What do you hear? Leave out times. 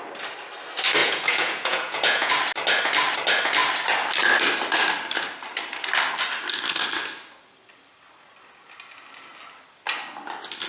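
Steel and glass marbles rolling and clattering through a Gravitrax plastic marble run: a rolling rumble broken by many clicks and knocks as the balls drop, strike each other and land.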